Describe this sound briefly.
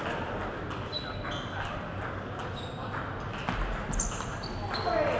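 Table tennis ball clicking as it bounces on the table and is struck by paddles, sharp little ticks scattered throughout, over the murmur of voices in a large hall.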